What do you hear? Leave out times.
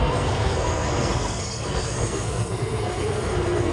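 A long freight train of boxcars and container wagons rolling steadily past close by, its wheels running over the rails.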